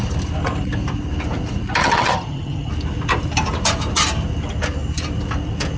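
Scattered clanks and rattles of bent metal and broken plastic being handled, as the smashed front end of a Honda Integra is pulled apart by hand, with a short cluster of knocks about one and a half seconds in. Under it a steady low rumble, like a vehicle idling close by.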